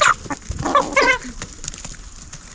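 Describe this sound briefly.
Chickens clucking in short, scattered calls, over a steady low rumble and frequent small clicks.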